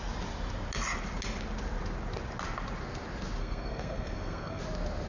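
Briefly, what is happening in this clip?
A metal spoon clicking and scraping against a small bowl as sliced onion is spooned onto tostadas: a few light, scattered clicks over a low steady hum.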